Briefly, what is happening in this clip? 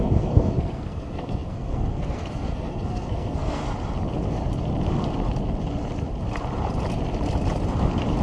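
Mountain bike descending a dry dirt trail at speed: tyres rumbling over the ground and wind rushing over the camera microphone, with brief clicks and knocks from the bike over bumps.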